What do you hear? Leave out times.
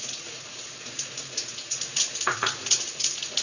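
Mustard seeds and urad dal sizzling in hot oil in a stainless-steel kadai.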